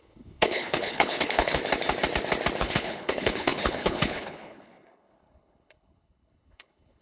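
Kalashnikov USA Komrad 12 semi-automatic 12-gauge shotgun fired as fast as the trigger allows, about five shots a second for under four seconds, emptying its 20-round drum magazine of buckshot. The echo dies away after the last shot, followed by a few faint clicks.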